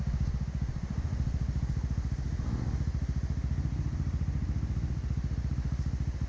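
Yamaha Grizzly ATV engine running at a steady pace while riding along a muddy trail, with a light clatter right at the start.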